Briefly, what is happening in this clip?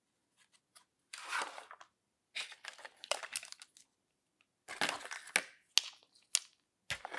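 Hard plastic toy kitchen pieces handled and knocked together. Scattered clicks, taps and short scraping, rustling noises come in irregular bursts with short pauses between them.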